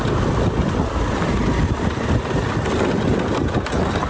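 Honda Activa scooter's small single-cylinder engine running as it rides over a gravel dirt track, with a steady uneven rumble of tyres on gravel and wind on the microphone.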